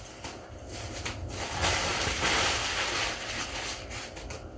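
White tissue packing paper rustling and crinkling as it is handled and crumpled, louder for a couple of seconds in the middle.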